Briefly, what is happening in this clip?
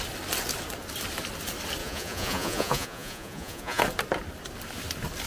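Footsteps tramping through dense forest undergrowth: brush rustling and twigs and dead branches crackling and snapping underfoot, in an irregular scatter of sharp crackles.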